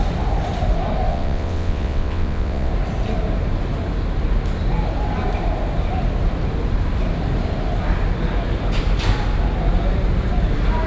Park after the rain, Traffic Sound, Birds